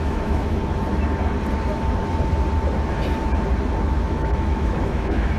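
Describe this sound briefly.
Hankyu 8000 series electric train running, heard from inside the passenger car: a steady, loud low rumble of wheels on rails with a steady whining tone over it.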